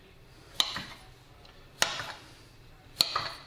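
Chef's knife cutting rolled cinnamon-roll dough into slices, the blade knocking on the hard countertop at the end of each cut: three sharp taps a little over a second apart.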